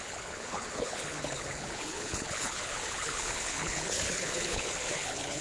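Shallow stream water trickling and flowing, with a few sharp knocks scattered through it as the RC crawler trucks work over the rocks in the water.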